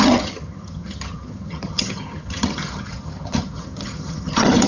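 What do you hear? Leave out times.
Snap-off utility knife slitting the packing tape along the seams of a cardboard box, with scraping, scratching and scattered clicks of the box being handled.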